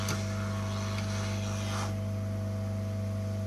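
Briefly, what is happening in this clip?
Hot air rework gun blowing on a satellite receiver's circuit board.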